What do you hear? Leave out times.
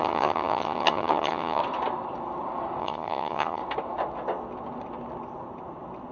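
Road and engine noise inside a car driving on a motorway.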